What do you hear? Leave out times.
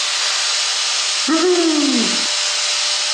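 Angle grinder fitted with a homemade belt power-file attachment running steadily.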